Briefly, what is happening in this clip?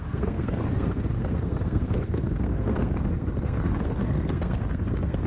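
Steady wind noise from rushing air buffeting the microphone at an open car window at highway speed, mixed with the car's road noise.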